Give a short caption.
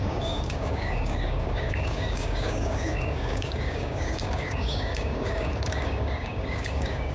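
Fingers mixing rice and chicken curry on a steel plate, giving small scattered clicks, while birds chirp many times in the background over a steady low hum.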